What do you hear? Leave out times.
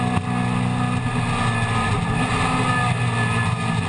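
Classic Mini race car's four-cylinder A-series engine at racing speed, heard from inside the stripped cockpit. The engine note climbs and drops again and again as the car is driven through the gears and corners, over constant road and wind noise.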